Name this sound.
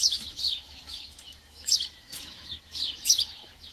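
bird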